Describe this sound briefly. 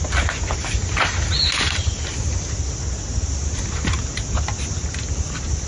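Light clicks, taps and cloth rustling as the fabric seat of a wooden-framed folding camp chair is fitted onto its poles.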